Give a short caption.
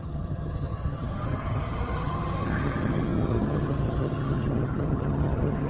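Wind rumbling on the microphone with scattered knocks.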